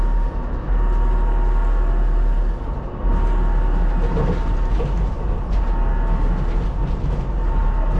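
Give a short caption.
Inside an electric bus travelling along a busway: a steady low rumble of tyres and road with the electric drive's whine holding a few steady tones that drift slightly in pitch.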